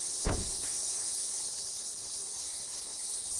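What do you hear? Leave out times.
A continuous, high-pitched insect chorus.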